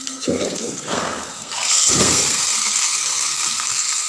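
Vada batter of urad dal and ground tamarind seeds slipped into hot oil in a small pan: about two seconds in the oil breaks into a loud, steady sizzle that keeps on.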